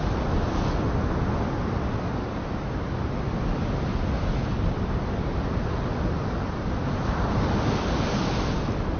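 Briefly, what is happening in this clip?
Rough surf with waves breaking and splashing, over a steady rush of wind.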